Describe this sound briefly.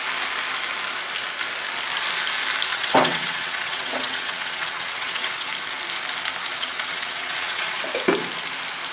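Oil sizzling steadily in a kadai as sliced brinjal, onions and ginger-garlic-fennel paste fry and are stirred, with a few sharp knocks against the pan.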